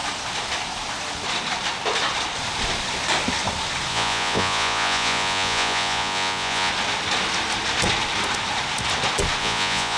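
Scattered small clicks and taps of metal and plastic parts as an RC servo's steering linkage is handled and screwed together with a hex screwdriver, the sharpest click near the end, over a steady hiss.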